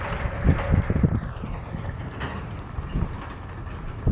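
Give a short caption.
Wind buffeting an outdoor microphone in low rumbling gusts over a steady background hiss.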